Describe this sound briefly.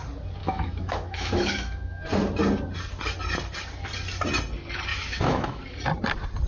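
Fired clay bricks knocking and clinking against each other as they are handled and set down, a run of sharp, irregular clacks.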